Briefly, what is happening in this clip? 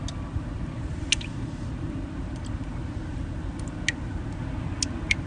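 A steady low rumble with scattered sharp clicks and ticks over it.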